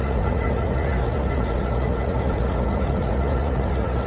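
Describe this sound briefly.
Diesel freight locomotive engine running steadily at rest, a constant deep hum with a held drone.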